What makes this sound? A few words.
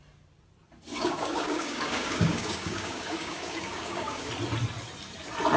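toilet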